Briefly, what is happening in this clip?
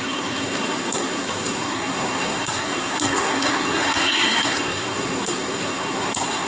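Sharp, isolated clicks of a computer mouse and keyboard, about eight scattered irregularly, over a faint steady hum.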